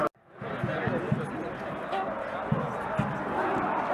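Heavy boots of a squad of riot police marching on paving stones, irregular low thuds, with voices in the background. The sound cuts out briefly a moment after the start.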